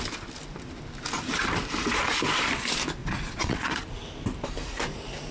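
Cardboard reel-to-reel tape boxes and packing being handled: scraping and rustling, with a sharp knock about three and a half seconds in.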